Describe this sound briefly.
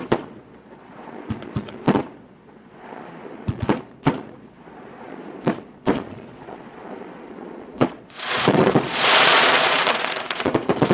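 A steyrFire Party Power 207 consumer firework battery firing shot after shot.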